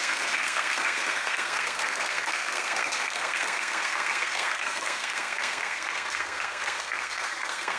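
Audience applauding, a dense steady clapping of many hands that goes on without a break.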